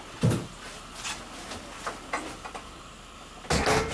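Knocks and thumps inside a motorhome as someone moves through it. There is a dull thump about half a second in, a few light ticks after it, and two loud knocks close together near the end.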